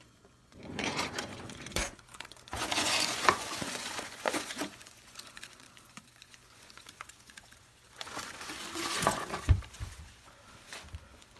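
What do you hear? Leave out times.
Intermittent crinkling and rustling of plastic with scattered knocks and clicks, from handling noise as objects are moved and brushed against at close range.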